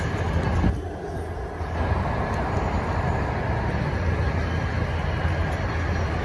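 Busy city street ambience: a steady low rumble of passing traffic, easing briefly about a second in. A short high beep sounds right at the start.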